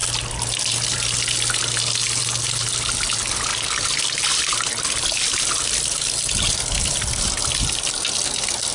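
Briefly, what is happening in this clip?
Water trickling and splashing.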